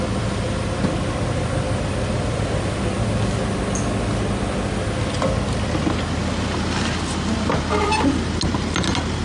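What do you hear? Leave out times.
Mitsubishi Canter truck's engine idling steadily.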